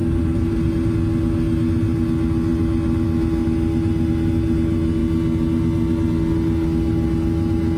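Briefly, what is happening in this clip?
Jet engine noise inside a Boeing 737-700 cabin: the CFM56-7B turbofans running at steady power, heard as a loud, even rumble with one strong unchanging tone over it.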